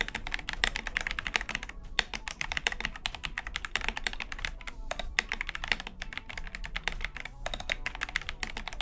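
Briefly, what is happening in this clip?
Fast typing on stock Akko 75B Plus mechanical keyboards: first the black board with Jelly Black linear switches, later the white board with Jelly Purple tactile switches. A steady stream of key clacks.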